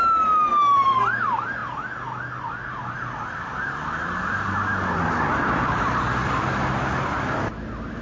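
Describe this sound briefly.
Emergency vehicle sirens.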